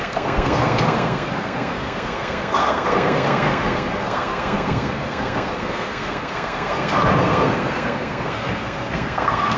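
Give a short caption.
Bowling alley din: balls rolling down the lanes and pins crashing on neighbouring lanes, with a murmur of voices behind it.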